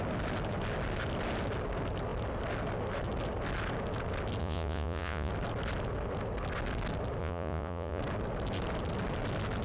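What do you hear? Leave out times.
Loud, steady wind rush buffeting the microphone of a camera on a road bicycle riding at race speed, with a low rumble underneath.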